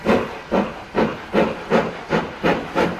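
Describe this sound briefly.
Steam tank locomotive hissing steam at a stand.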